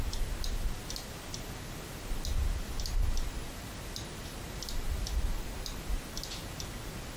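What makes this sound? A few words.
computer mouse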